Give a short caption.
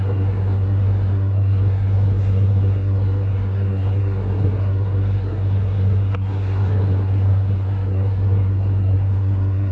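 Small fishing boat's engine running steadily under way, with the rush of water and wind over the hull.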